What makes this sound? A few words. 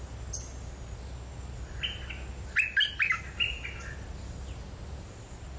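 bulbul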